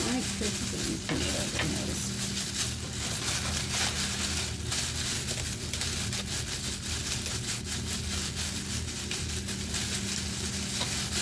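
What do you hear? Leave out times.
Clear plastic produce bag crinkling and rustling as diced tomatoes are squeezed and shaken out of it, over a steady low hum.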